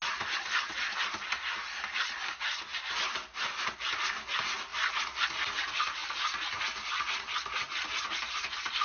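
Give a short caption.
A cat digging and scratching in a plastic litter tray of granular litter.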